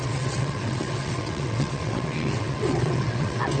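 Steady low background hum with faint room noise.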